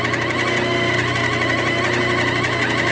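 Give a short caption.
Metal lathe running with an air-powered pencil grinder spinning in its tool post: a steady machine hum under a high whine.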